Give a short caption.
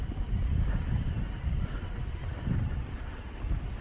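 Wind buffeting the microphone of a camera on a moving electric mountain bike.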